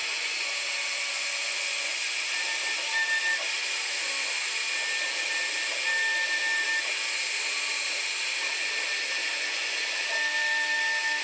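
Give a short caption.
CNC router spindle running and its bit cutting into wood: a steady high hiss with whining tones that come and go as the cut goes on.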